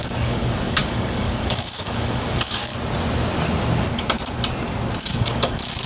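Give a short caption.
Socket ratchet clicking in short runs, with scattered single clicks, as a 10 mm exhaust nut is undone on a Puch E50 moped engine.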